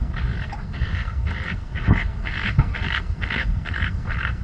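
A long run of duck quacks, evenly spaced at about three a second. Two sharp knocks cut in a little after two seconds and just under three seconds in, the loudest sounds here.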